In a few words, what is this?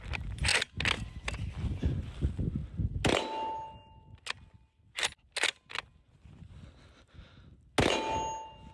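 rifle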